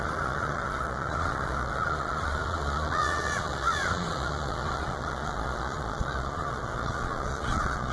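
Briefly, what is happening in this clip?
A large flock of crows in flight, many cawing at once, with the calls overlapping into a steady din.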